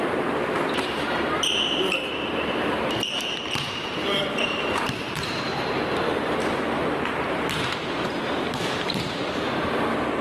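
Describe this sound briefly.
Basketball bouncing on a hardwood gym floor in dribbling drills, with sharp bounces at irregular spacing and people's voices going on alongside.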